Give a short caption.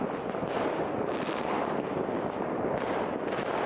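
Citywide New Year's Eve fireworks heard from a distance: a continuous dense crackle of countless bangers and rockets.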